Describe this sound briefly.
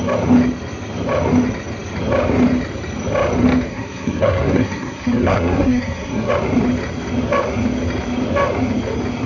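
Horizontal milling machine's toothed disc cutter cutting clutch teeth into a metal workpiece.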